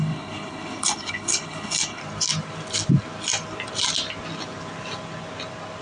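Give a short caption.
A person chewing a mouthful of rice and raw vegetables close to the microphone, with a quick run of about eight crisp crunches.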